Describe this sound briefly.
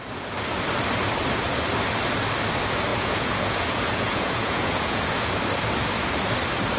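Waterfall rushing.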